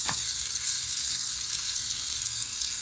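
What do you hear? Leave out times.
Chicken pieces sizzling in garlic butter in a frying pan, a steady hiss.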